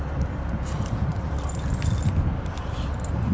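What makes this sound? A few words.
keys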